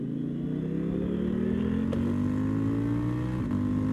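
Ducati motorcycle engine accelerating hard, its pitch rising steadily for about three and a half seconds, then a quick upshift near the end, after which the pitch holds steady. Picked up through a helmet intercom microphone that filters out much of the exhaust sound.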